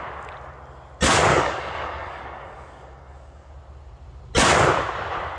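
Citadel Boss 25 semi-automatic 12-gauge shotgun fired twice, about three seconds apart. Each sharp blast is followed by a long echo dying away.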